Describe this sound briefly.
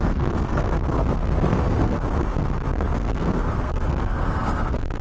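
G-Moto Cross X Pro 125 EFI moped engine running steadily under way, with heavy wind buffeting on the microphone.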